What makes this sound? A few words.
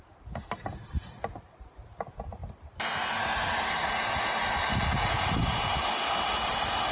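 heat gun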